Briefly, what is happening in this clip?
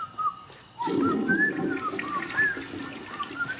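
A man whistling a tune in short, quick notes.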